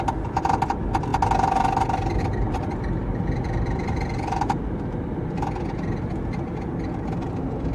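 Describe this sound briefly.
Inside a 2013 Ford Mustang's cabin while driving: steady road and engine noise, with a dashboard rattle of short clicks and buzzing that comes and goes in spells. Its cause is unknown to the owner.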